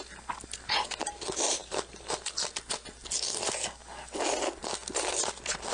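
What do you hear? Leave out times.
Close-miked slurping of noodles and chewing, full of quick wet clicks and smacks.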